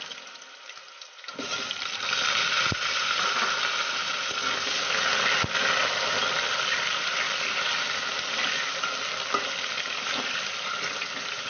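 Cut potato pieces sizzling in hot oil in a metal kadai. The sizzle jumps up sharply about one and a half seconds in, as the rest of the potatoes go into the oil. A few sharp clicks come from the metal spatula knocking the pan.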